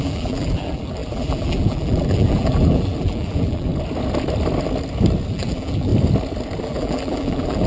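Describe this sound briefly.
Mountain bike descending a rough, leaf-covered dirt trail.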